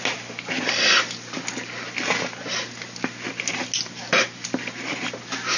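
Tortoise biting and chewing shredded food: irregular crunches with a few sharp clicks.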